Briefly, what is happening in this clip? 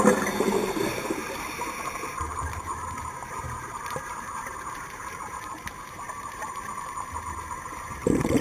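A scuba diver's breathing underwater through a regulator: four long stretches of exhaled bubbles gurgling and rushing. Quieter gaps with a faint hiss of inhaling lie between them.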